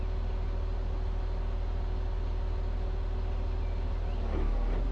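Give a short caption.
The diesel engine of a converted Rottne H20 harvester runs steadily at low revs.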